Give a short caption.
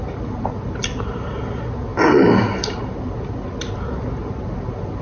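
Close-up chewing and lip-smacking of a person eating rice and fish with their fingers, with many small wet mouth clicks.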